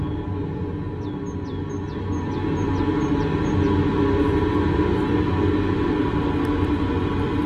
Hornické muzeum Vinařice, Czechia - Parní těžní stroj Ringhofer z roku 1905
Dvoučinný parní stroj firmy Ringhoffer Praha - Smíchov zakoupila na Světové výstavě v Paříži v roce 1905 Pražská železářská společnost. Na šachtě Mayrau ve Vinařicích u Kladna byl instalován a v provozu až do roku 1994. Je poháněn elektromotorem. Zvuk byl nahrán u venkovní zdi u železné roury, která odváděla stlačený vzduch z pístů. Do dýchání stroje zní letadlo a ptačí zpěv.